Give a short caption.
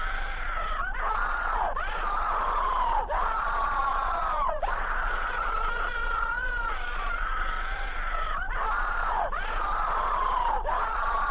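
Loud, unbroken screaming.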